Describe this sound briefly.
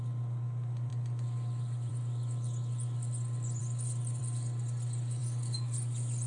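Metal lathe switched on and running with a steady hum while a twist drill in the tailstock chuck bores into a spinning Delrin workpiece.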